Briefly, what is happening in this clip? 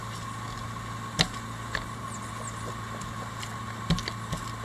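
A small resin roller being worked over wet fiberglass mat on a fiberglass chair shell, with a few sharp clicks.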